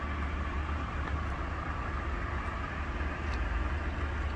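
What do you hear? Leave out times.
Steady low rumble of vehicle engines and road traffic, with a few faint clicks.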